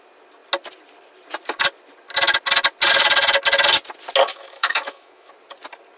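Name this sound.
power drill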